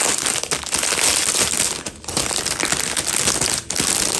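Clear plastic bags crinkling and rustling as hands handle and pull apart a bag of diamond painting drill packets, in irregular surges of crackling.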